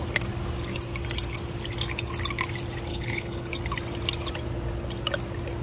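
Water swirling and trickling in a pool skimmer as a vortex turns around the Skim-A-Round basket, with a steady low hum underneath.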